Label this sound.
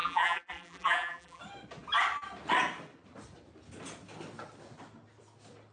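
dog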